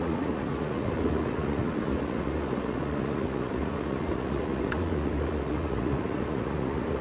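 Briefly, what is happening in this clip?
1996 Bard 3-ton wall-mounted heat pump running steadily in cooling mode: a low, even hum under a steady rush of air from the unit.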